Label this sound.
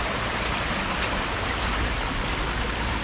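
stream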